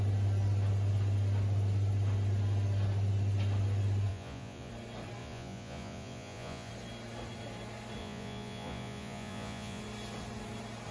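Zanussi IZ161W washing machine at the end of its 1600 rpm spin: a loud, steady low hum cuts off suddenly about three and a half seconds in, leaving a much quieter steady running sound as the spin ends.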